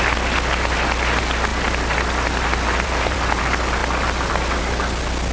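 Audience applauding, the clapping thinning out over the last couple of seconds, with a steady low hum underneath.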